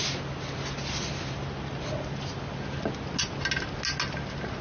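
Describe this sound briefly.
Small-object handling.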